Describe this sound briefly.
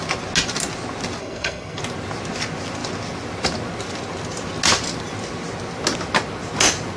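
Irregular sharp clicks and taps over a steady low hiss, coming at uneven intervals.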